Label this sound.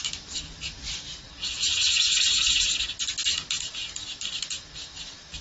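marker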